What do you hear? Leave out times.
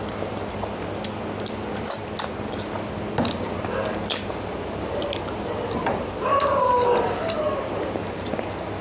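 Close-miked eating by hand: chewing of mutton curry and pulao, with wet mouth smacks and sharp lip clicks scattered throughout.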